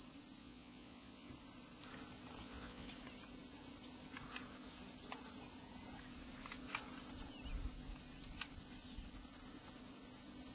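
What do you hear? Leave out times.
Continuous high-pitched shrilling of an insect chorus in dry bush.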